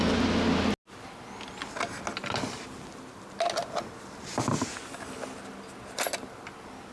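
Steel screwdriver prying and scraping at the crimped chrome bezel ring of a vintage Yamaha tachometer, giving scattered metallic clicks and scrapes a second or so apart as the ring is worked loose. A steady background hum cuts off abruptly under a second in.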